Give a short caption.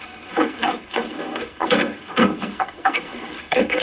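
Chuck key working the scroll of a three-jaw lathe chuck, tightening its jaws onto a steel test bar: small clusters of metallic clicks and scrapes.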